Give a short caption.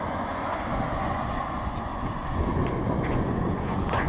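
Road traffic passing, a continuous vehicle noise that swells and fades as cars go by, with a few sharp clicks.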